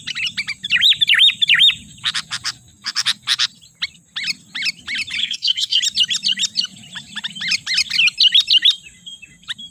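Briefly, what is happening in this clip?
Sooty-headed bulbul singing: bursts of quick chirped phrases repeated with short pauses.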